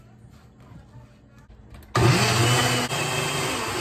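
Single-serve personal blender switching on about two seconds in, after faint handling clicks as the cup is fitted to the base. Its motor spins up with a quick rising whine, then runs steadily and loudly, blending roasted tomatillos and chiles with water into salsa.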